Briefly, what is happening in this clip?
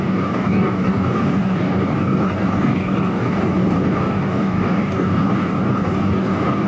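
Ford Tri-Motor's three radial engines and propellers droning steadily in flight, heard from inside the cabin as an even, unchanging hum.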